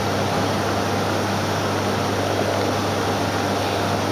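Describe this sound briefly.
Aquarium pumps and filtration running: a steady low hum under an even rushing hiss.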